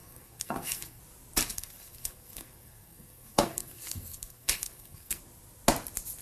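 Metal kitchen tongs clicking and tapping as salmon fillets are flipped over one by one on a parchment-lined sheet pan: a handful of short, sharp clicks at irregular intervals.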